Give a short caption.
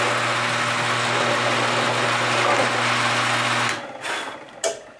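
Drill press running steadily as it drills a pin hole through a bois d'arc (Osage orange) wood handle scale.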